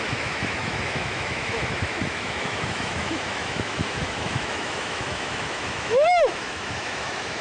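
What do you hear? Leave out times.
Steady rushing of a fast-flowing river far below, with some wind buffeting the microphone.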